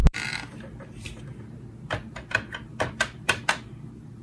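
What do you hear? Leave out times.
Fingertips pressing the plastic tile keys of a brick-built LEGO telephone keypad, dialling a number: about twenty quick, sharp clicks in two runs.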